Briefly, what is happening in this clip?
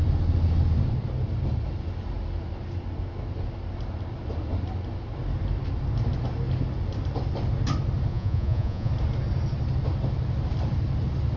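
Isumi 200 class diesel railbus idling while standing in a station, a steady low engine rumble heard from inside the car.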